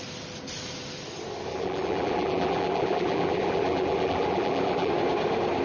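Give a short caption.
BULL BLSG01-827 HVLP spray gun with a 1.4 mm nozzle hissing in repeated on-and-off bursts as it sprays primer.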